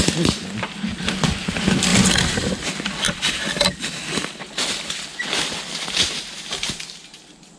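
Metal ladder stand knocking and clanking as it is pushed up hand over hand against a tree, with brush and leaves rustling; the knocks thin out and it goes quiet about six and a half seconds in.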